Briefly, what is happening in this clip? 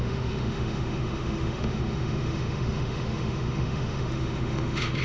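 An engine idling steadily with a low, even hum, most likely the boat's own engine.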